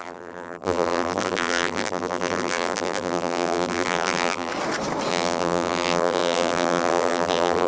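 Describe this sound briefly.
Skateboard wheels rolling on asphalt and concrete in a steady rumble, with scattered clacks of the board.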